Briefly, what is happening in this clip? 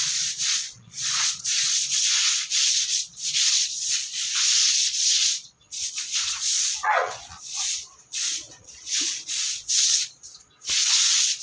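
Stiff hand scrub brush scouring a wet, soapy concrete floor in quick repeated strokes.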